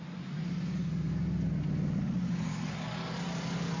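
Mercedes-Benz SLS AMG's V8 running at low revs as the car rolls slowly by, a steady deep exhaust note that gets louder about half a second in and then holds.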